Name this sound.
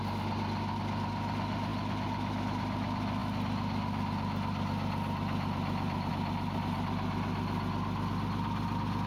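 fire truck engine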